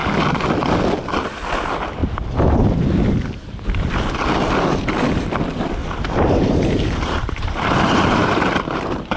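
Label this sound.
skis on snow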